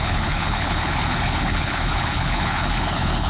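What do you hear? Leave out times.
Diesel engines of two four-wheel-drive tractors, an Eicher 650 and a John Deere, running under load as they push nose to nose against each other: a steady engine rumble.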